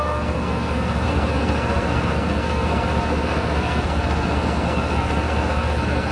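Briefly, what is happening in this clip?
Diesel locomotive running steadily during shunting, with two short horn toots.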